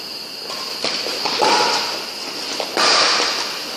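Badminton racket strikes on a shuttlecock during a rally: sharp cracks a little over a second apart, the last two loudest, each ringing briefly in the echo of a large hall.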